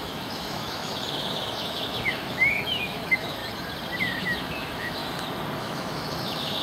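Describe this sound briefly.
Songbirds singing over a faint steady outdoor background.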